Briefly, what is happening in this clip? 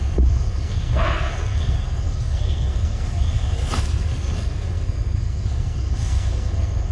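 Macaques climbing through leafy branches: leaves and twigs rustle in two short patches over a steady low rumble.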